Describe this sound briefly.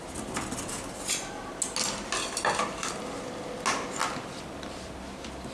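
A knife blade scraping and clicking against the inside wall of a metal cake tin as it is run around the edge to loosen a baked cake.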